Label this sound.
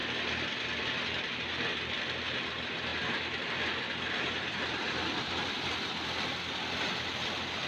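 thresher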